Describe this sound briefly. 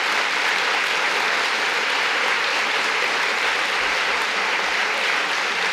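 Large audience applauding.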